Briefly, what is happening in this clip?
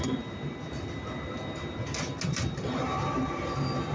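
NCR deposit ATM's note-handling mechanism running as it takes in and validates banknotes.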